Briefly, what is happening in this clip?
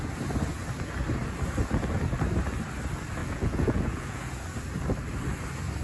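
Wind buffeting the microphone, a gusting low rumble, with the wash of sea water beneath it.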